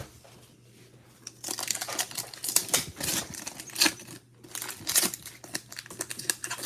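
A foil trading-card pack being torn open and crinkled by hand, with a run of crackling and tearing from about a second in.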